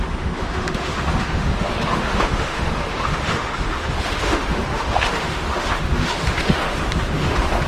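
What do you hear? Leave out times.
Wind rumbling on the microphone over water splashing and lapping around a canoe, with scattered irregular splashes such as paddle strokes.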